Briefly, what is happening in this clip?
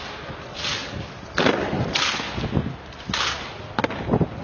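A squad of soldiers doing rifle drill in unison.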